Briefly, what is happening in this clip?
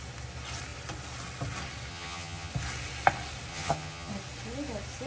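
Chicken strips sizzling in oil in a stainless steel pan while a plastic spoon stirs them, with several sharp taps and scrapes of the spoon against the pan.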